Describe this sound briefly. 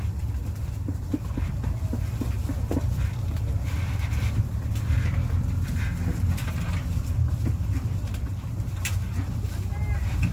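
Apple tree leaves and branches rustling with scattered light snaps and clicks as apples are picked by hand from a ladder, over a steady low rumble.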